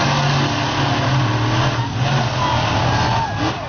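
Monster trucks' supercharged V8 engines running hard at full throttle during a side-by-side race, the engine pitch rising and falling as they rev.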